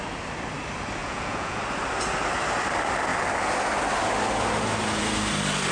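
Road traffic passing close by: a pickup truck drives past, its tyre and engine noise swelling from about halfway through. The engine hum grows louder near the end.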